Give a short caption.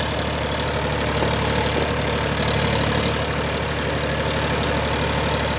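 Massey Ferguson 7250 DI tractor's diesel engine running steadily under load as it drives a tractor-mounted rotavator through the soil.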